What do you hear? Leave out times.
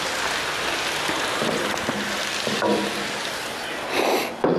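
Steady sizzle of chicken, peppers, onions and mushrooms frying on a flat-top Blackstone griddle with the burners on low.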